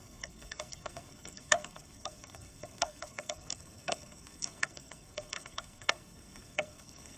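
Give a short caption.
Great tits pecking and hammering at seeds and corn, making small sharp taps and clicks that come irregularly and in short clusters.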